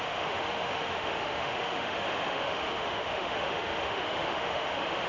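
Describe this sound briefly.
Steady rushing noise inside a Boeing 787 flight deck at cruise, from airflow and air-conditioning.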